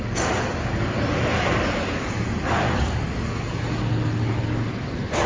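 Automatic table screen printing machine running: a steady low hum with a short whoosh about every two and a half seconds, three in all.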